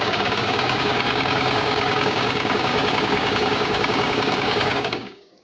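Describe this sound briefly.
Electric domestic sewing machine running steadily at speed, stitching a straight seam.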